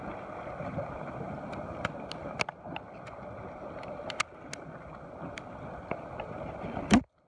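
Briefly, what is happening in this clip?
Steady wash of sea waves against a rocky shore, with wind on the microphone and scattered sharp ticks.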